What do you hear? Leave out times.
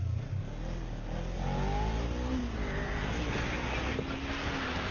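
Motorcycle engine running hard, its pitch rising and falling as the rider speeds up and eases off, over a steady low rumble and rushing noise.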